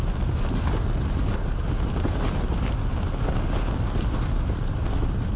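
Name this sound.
wind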